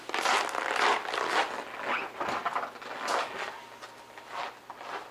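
Footsteps crunching on cold snow, a run of short steps that grow steadily fainter as the walker moves away.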